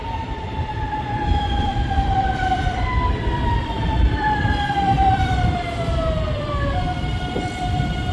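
CPTM series 9000 Alstom electric train braking into the station. Its electric traction whine slides down in pitch twice as the train slows, then holds one steady note near the end, over the low rumble of wheels on the rails.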